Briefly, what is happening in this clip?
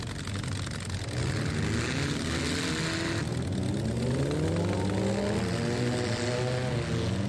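Engines of several small demolition derby cars revving up and easing off at once, their pitches rising and falling and overlapping throughout.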